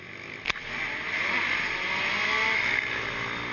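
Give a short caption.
Motorcycle engines of a large group ride, the nearest engine revving up and falling back with a stretch of steady running in between, over road and wind noise.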